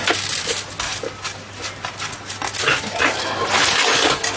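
Small tools and parts handled on a workbench as soldering of the socket tabs begins: a sharp click at the start, then scattered light clicks and taps over a faint low hum.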